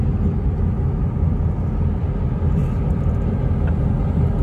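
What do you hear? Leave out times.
Pair of diesel freight locomotives running at low speed as they approach, their engine rumble growing steadily louder.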